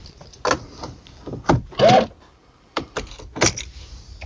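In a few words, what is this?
car door lock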